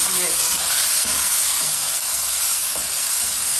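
Chicken pieces and tomato paste sizzling in hot oil in a non-stick kadai while being stirred with a wooden spatula: a steady, loud frying hiss with a few light knocks of the spatula against the pan.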